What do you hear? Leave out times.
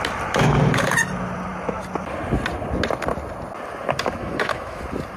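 Skateboard on concrete.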